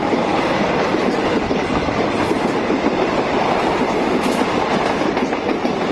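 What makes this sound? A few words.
train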